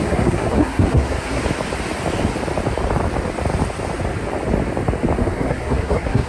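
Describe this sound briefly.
Ocean surf breaking and washing up over flat wet sand, with wind buffeting the microphone in irregular gusts.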